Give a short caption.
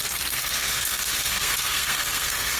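Spaghetti sizzling in garlic olive oil and pasta water in a nonstick frying pan as it is stirred and tossed with a silicone spatula. There is a steady hiss with a few soft knocks of the spatula against the pan.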